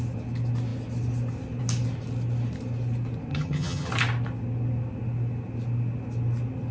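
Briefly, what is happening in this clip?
Sheets of paper being folded and creased by hand: scattered crisp rustles and light taps.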